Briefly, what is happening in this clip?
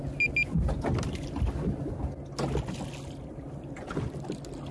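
Knocks and thumps on an aluminium boat's hull and deck as a fish is reeled in and netted.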